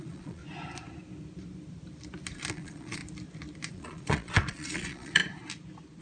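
Kitchen knife cutting down through a cheesecake and its graham cracker crust: faint scraping with a few light clicks as the blade meets the plate, over a low steady hum.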